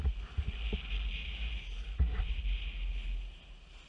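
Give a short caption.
Dufour T7 sailboat beating through chop: a steady low wind rumble on the microphone and rushing water, with irregular thuds and splashes as the hull meets the waves.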